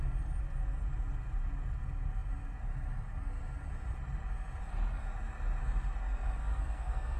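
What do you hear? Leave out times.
Car interior noise while driving: a steady low rumble of the engine and tyres on the road, heard from inside the cabin.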